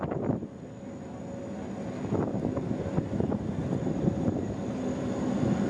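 Steady rumble of aircraft engine noise that grows gradually louder after the first second.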